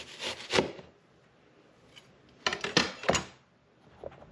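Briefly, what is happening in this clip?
Chef's knife slicing a red onion into thin strips on a plastic cutting board.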